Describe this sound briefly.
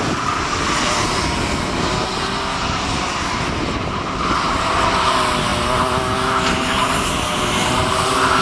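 Several Minimax two-stroke kart engines buzzing as the karts lap the track, their pitch rising and falling as drivers lift off and accelerate through the corners.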